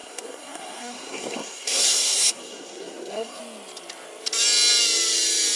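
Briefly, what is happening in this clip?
Cordless drill driving screws into a cedar fence rail: three short bursts of whirring.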